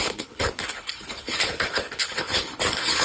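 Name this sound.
banknotes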